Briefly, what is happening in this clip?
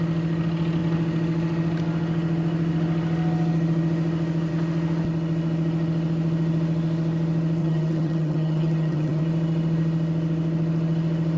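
An engine running at a steady idle: a constant low hum that does not change in pitch.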